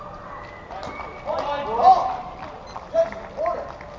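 Raised voices calling out around a longsword sparring ring, loudest about two seconds in, with a few sharp clacks from the sparring just before.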